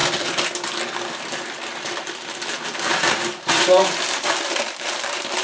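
Plastic packet of dried instant noodles crinkling and crackling in the hands as the noodle block inside is crushed into pieces.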